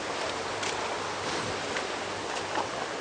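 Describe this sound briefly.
Shallow river water rushing steadily over rocks, with a few brief splashes of boots wading through it.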